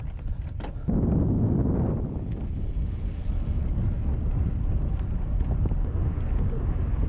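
Wind buffeting the microphone of a bicycle riding fast on a gravel road, over the low rumble of the tyres on gravel. It gets louder about a second in for about a second.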